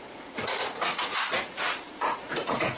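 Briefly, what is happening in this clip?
Hand carpentry on wooden framing: scattered knocks, taps and wood scraping as boards are handled and fitted.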